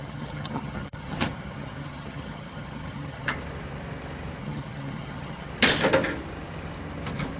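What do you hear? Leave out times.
Diesel engines of two wheel loaders running steadily as they lift a steel shipping container between them, with a few sharp knocks and clanks.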